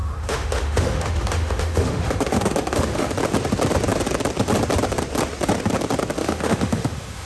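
A long string of firecrackers going off in rapid, dense crackling that starts about half a second in and thins out near the end.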